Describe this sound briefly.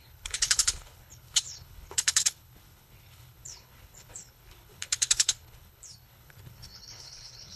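Young tiger shrike calling in full voice.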